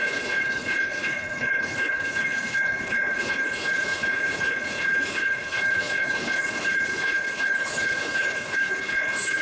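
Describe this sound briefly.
Level-crossing warning bell ringing in rapid, even strikes over the steady rumble and wheel clatter of a passing double-stack intermodal freight train.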